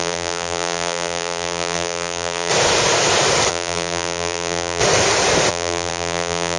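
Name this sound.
river rapids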